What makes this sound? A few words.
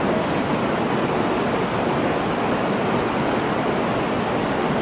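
waterfall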